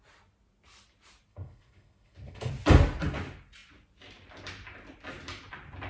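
A heavy bang about three seconds in, followed by a run of scuffling and scraping noises, with a few faint clicks before it.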